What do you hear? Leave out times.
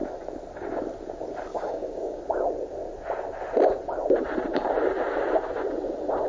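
Handheld fetal Doppler's loudspeaker giving a scratchy static hiss with scraping crackles as the gel-covered probe is slid over the abdomen in search of the mother's pulse.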